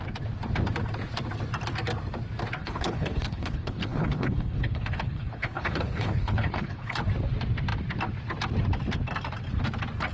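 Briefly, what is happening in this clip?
Water splashing and dripping off a fishing net as it is hauled over the side of a small boat, a dense rain-like patter, over the low rumble of wind buffeting the microphone.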